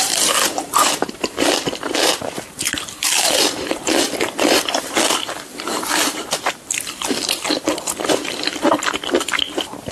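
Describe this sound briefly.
Close-miked crunching bites and chewing of mushrooms and cucumber, a rapid irregular run of crisp crackles that goes on throughout.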